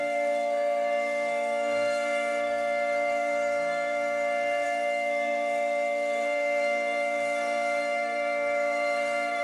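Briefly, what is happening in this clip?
Federal Signal 2T22A dual-tone outdoor warning siren sounding its Alert signal: a loud, steady two-tone chord held at one pitch, neither rising nor falling.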